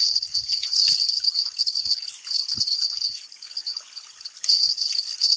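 Insects chirring in a steady high-pitched buzz, which goes broken and stuttering from about two and a half seconds in, then runs steady again near the end. A few faint low knocks sound underneath.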